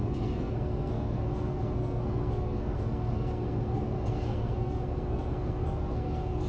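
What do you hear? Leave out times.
Diesel railcar heard from inside the passenger cabin: a steady, even low hum with two steady whining tones above it and faint light ticking.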